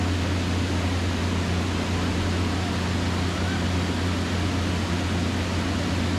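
Steady rushing wind buffeting the microphone, with a constant low hum under it.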